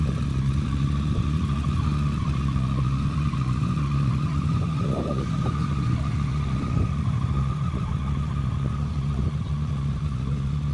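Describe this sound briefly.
Several motorcycle engines idling together: a steady low drone of running engines with no clear revving.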